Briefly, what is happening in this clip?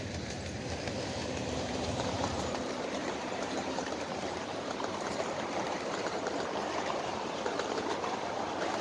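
Freight train cars rolling past on the track: a steady rumble of steel wheels on rail, with a few faint ticks.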